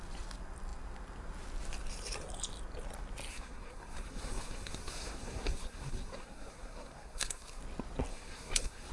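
Close-miked eating of fried chicken strips and fries: biting and chewing, with irregular crunches and clicks.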